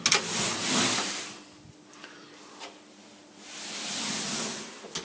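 An interior door opened with a click of its latch and a swish as it swings, then swung shut with a second swish and a latch click near the end.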